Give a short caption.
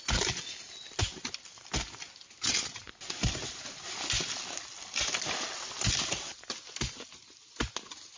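A hoe chopping into loose soil to dig out a bamboo shoot.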